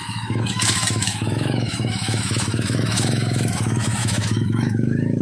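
Small motorcycle engine running close by, its revs rising near the end, with gravel being scraped and clattering over it.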